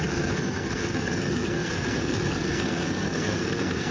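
Steady rushing noise of rinse water running from a hose over a chicken in a metal utility sink, with a faint steady hum underneath.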